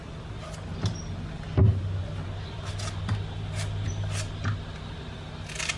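Knife cutting pieces off a raw gueroba (guariroba palm heart) into a bowl of lemon water: scattered faint clicks and small knocks, one louder knock about one and a half seconds in, over a steady low hum.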